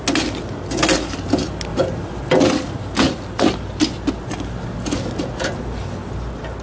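Wire grill basket and a long metal rod clanking and rattling against the rim of a metal charcoal grill as the basket is set over the coals: a dozen or so sharp, uneven knocks, the loudest about two and a half seconds in.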